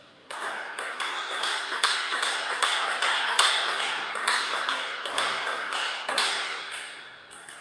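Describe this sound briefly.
Table tennis ball hit back and forth in a long rally.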